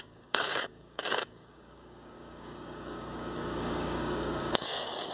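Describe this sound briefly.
Stick (arc) welder crackling and hissing as the rod strikes.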